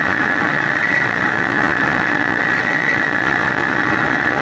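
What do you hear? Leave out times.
Milling machine spindle turning an end mill at about 350 RPM as it roughs a wrench flat into a round metal part. A steady whine of the cutter and spindle.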